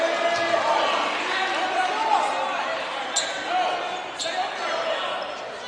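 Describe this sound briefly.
Basketball bouncing on a hardwood gym floor during play, with indistinct voices of players and spectators echoing through the hall.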